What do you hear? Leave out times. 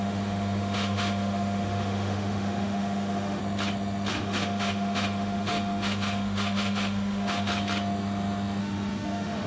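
Steady hum of the small electric motor on a rod-building turning machine as it runs.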